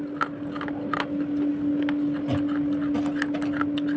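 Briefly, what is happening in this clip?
Biting and crunching on a shard of baked clay pot (matka).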